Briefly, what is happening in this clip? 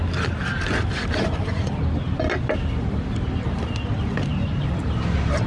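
Cleaver chopping raw chicken on a round wooden chopping board.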